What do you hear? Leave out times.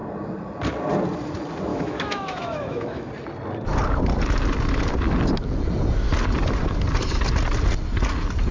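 Mountain bike ridden down a dirt trail, heard from a camera on the rider.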